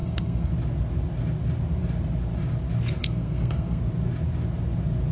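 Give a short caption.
Small tactile push buttons on a DIY LED clock kit board clicking now and then as they are pressed, a dozen or so sharp clicks at irregular intervals, over a steady low hum.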